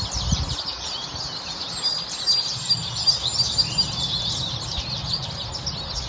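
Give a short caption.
A flock of small finches calling all around, with many short, high, overlapping chirps and twitters and a few thin held whistles. The recordist takes them for yellow finches (American goldfinches). A faint low rumble runs underneath.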